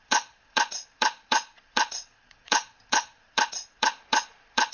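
A 707 rimshot drum sample, from the Roland TR-707, looping in a syncopated step-sequencer pattern. The sharp, dry hits each carry a short ringing tone, about three a second, with some falling in quick pairs.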